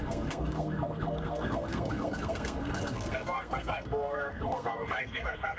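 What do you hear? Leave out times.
A police car's siren sounds over steady engine and road noise in a high-speed pursuit.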